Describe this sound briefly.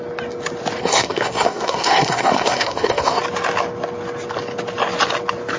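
Clear plastic cookie bags crinkling and rustling as they are handled and pressed down into a molded-pulp takeout box, with scattered light taps and crackles. A faint steady hum sits underneath.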